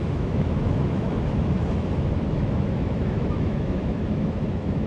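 Ocean surf washing against shoreline rocks, a steady rush of water with wind on the microphone.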